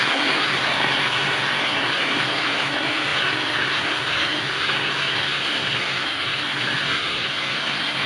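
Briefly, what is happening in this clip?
Hexacopter's brushless motors and propellers whirring steadily in flight, heard up close from a camera on the frame: a steady hum of several motor tones under the propeller noise.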